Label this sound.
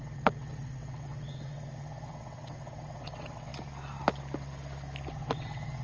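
gear handling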